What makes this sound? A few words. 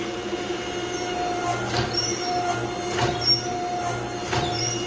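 power hammer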